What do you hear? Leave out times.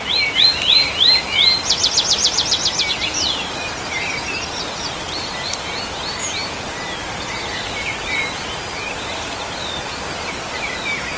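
Songbirds singing.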